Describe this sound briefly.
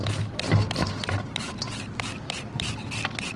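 Crisp shredded raw carrot and other vegetables being handled and scraped on a wooden board.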